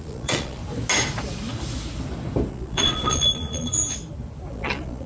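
Metal clinks of a wrench and the brake caliper being handled: about five sharp clinks. The one about three seconds in rings on for about a second.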